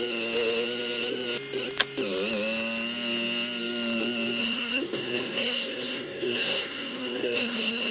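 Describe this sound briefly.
Small electric bench motor spinning a felt polishing wheel with a steel knife blade held against it. It makes a steady whirring hum that shifts in pitch several times.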